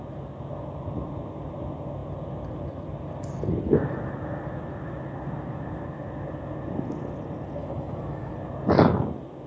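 Two short scraping swishes, about three and a half and eight and a half seconds in, the second louder, as wire insulation is stripped while preparing the trailer light harness wires, over a steady low hum.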